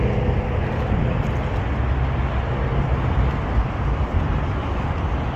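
A motor vehicle's engine hum fades out about half a second in, leaving a steady wash of outdoor traffic noise.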